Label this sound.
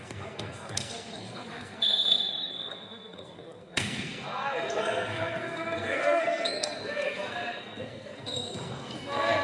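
volleyball game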